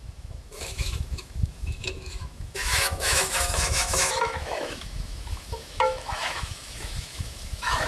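A large spoon stirring and scraping through a big pot of vegetable masala noodles as the Maggi masala is mixed in, in uneven strokes that are busiest in the first half, with a sharp knock about two-thirds of the way in.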